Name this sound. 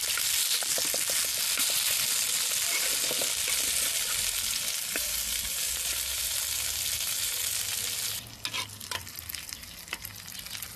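frying pan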